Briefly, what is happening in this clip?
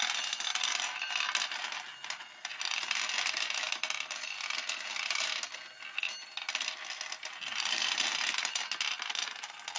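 Steel balls rolling along the grooves of a homemade plexiglass ball carousel and clicking against the plastic and each other.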